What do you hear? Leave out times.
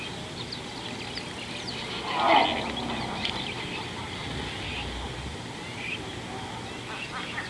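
Outdoor bush ambience of birds chirping and calling in many short notes.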